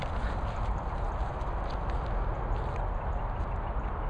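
Steady outdoor background noise on a handheld microphone: a low rumble with a hiss over it, and a few faint ticks.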